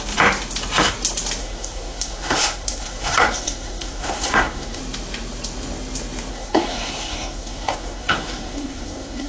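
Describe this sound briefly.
Food sizzling in a frying pan, with about ten irregular clicks and knocks of kitchen utensils on cookware.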